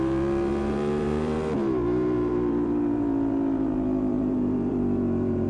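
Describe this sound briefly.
2008 Suzuki SV650S's 90-degree V-twin engine pulling through the gears: the revs climb quickly and drop at each upshift, several shifts in a row. This happens in three bursts of acceleration.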